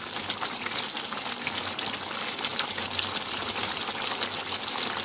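Bone-in beef kala bhuna sizzling and bubbling gently in an open pan, a steady soft crackle. The meat is cooking in the water it has released, with no water added.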